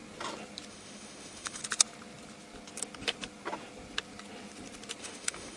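Scattered faint clicks and taps of hands handling plastic parts and fittings on top of a car engine, irregular and a second or less apart, over a faint steady hum.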